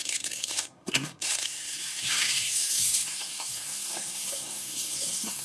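Kitchen tap running into a stainless steel bowl as hands rinse dried shiitake mushrooms, the water splashing over them. The flow drops briefly about a second in, then runs on and stops near the end.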